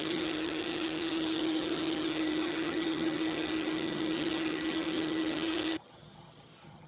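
Steady mechanical drone with a constant low hum, like a running blower or fan, that cuts off suddenly about five and a half seconds in, leaving quiet room tone.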